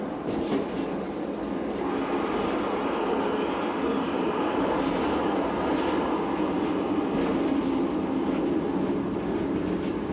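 A train running along the track, heard from the driver's cab: a steady rumble of wheels on rail with scattered short clicks, growing a little louder about one and a half seconds in.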